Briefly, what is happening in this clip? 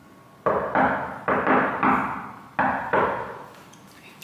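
Knuckles knocking on an interior door.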